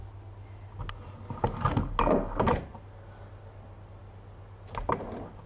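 Knocks, scrapes and rustles of a cat toy and a cardboard box being knocked about in play on a wooden floor: a flurry of sharp knocks about a half to two and a half seconds in, and a shorter burst about four and a half seconds in.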